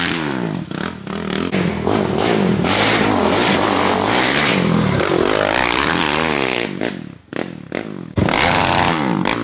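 Sport quad (ATV) engine revving hard as it is ridden along a dirt trail, its pitch rising and falling with the throttle. The engine drops away about seven seconds in, followed by a short loud rush of noise near the end.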